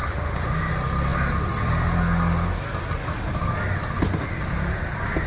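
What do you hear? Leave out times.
Busy street background.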